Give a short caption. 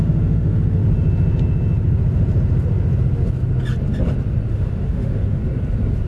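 KiHa 85 series diesel railcar's Cummins engines running under power, a steady low drone with the rumble of the train, heard from inside the front car.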